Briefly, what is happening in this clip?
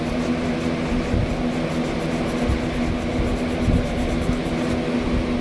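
A steady mechanical hum with a few low held tones runs throughout. Over it, a pencil scratches faintly and rapidly on sketchbook paper in stretches as it shades.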